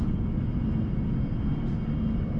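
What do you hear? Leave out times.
Steady low rumble of indoor store ambience, with a few faint scattered clicks and ticks.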